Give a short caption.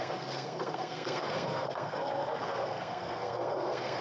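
Small open boat under way on its outboard motor at low speed, a steady hum over water noise.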